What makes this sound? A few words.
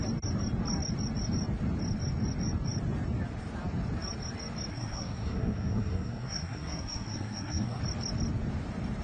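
insects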